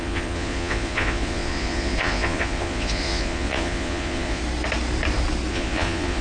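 Irregular light clicks and crackles from hands handling and smoothing thin wing-covering material on a hard board, over a steady low hum.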